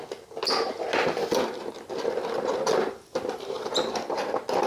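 Clear plastic blister-tray packaging being peeled back and handled, crackling and crinkling in irregular bursts.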